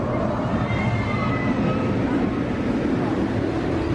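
Incredible Hulk Coaster's steel roller coaster train running along its track, a loud, steady rumble.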